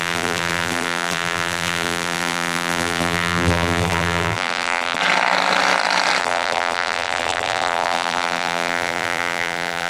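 Old Safari snowmobile's two-stroke engine running just after its first start of the season, revved up and down several times. After a sudden change about four seconds in, it pulls away and fades into the distance.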